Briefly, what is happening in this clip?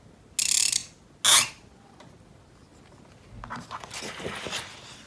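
Calligraphy pen nib scratching across paper.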